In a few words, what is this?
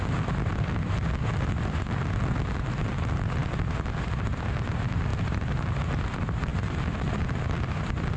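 firecrackers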